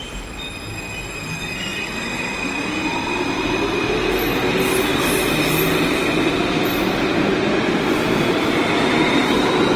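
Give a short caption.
Alstom AS-02 metro train pulling away from an underground station platform. Its electric traction drive whines in several tones that rise in pitch as it accelerates, over growing wheel-on-rail noise.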